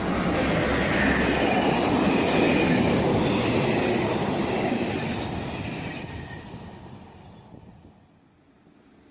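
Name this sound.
freight train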